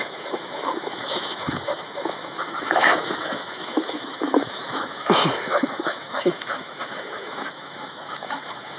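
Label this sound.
dog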